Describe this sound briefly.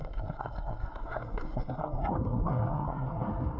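Muffled underwater water noise as a spearfisher swims: a low rushing and gurgling with many small clicks and knocks.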